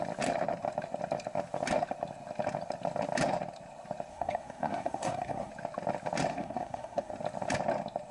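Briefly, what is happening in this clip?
Braun Type 3104 drip coffee maker brewing: hot water spurting up through the heater tube in irregular bursts.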